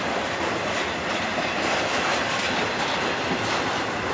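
Intermodal container freight train rolling past: a steady, unbroken noise of steel wheels and car trucks running on the rails.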